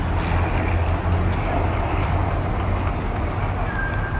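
Bicycles rolling past on paving: scattered light clicks and ticks over a steady low hum, with a short high tone about four seconds in.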